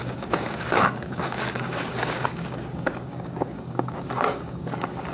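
Clear plastic bag crinkling and rustling as it is handled and unwrapped, with a few sharper clicks, the clearest about half a second in and about four seconds in.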